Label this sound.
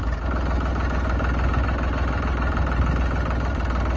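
tractor engine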